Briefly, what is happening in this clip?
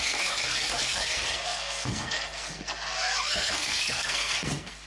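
Toy electric RC car's motor and gearbox whining in bursts of throttle, the pitch rising and falling.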